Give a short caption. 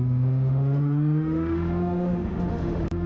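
Nissan Skyline R32 GT-R's twin-turbo inline-six heard from inside the cabin, accelerating on light throttle and shifting up through the gears.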